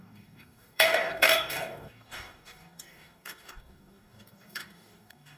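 Metal clanking and clattering: two loud, ringing clanks about a second and a half and a second in, followed by a few light clicks and taps.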